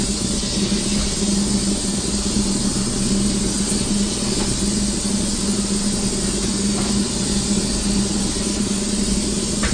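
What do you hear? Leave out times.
Aerosol can of Gorilla spray adhesive hissing steadily as it is swept along a wall.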